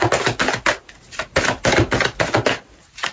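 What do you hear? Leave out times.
Tarot cards being shuffled by hand: fast runs of light card clicks in several bursts with short pauses between them.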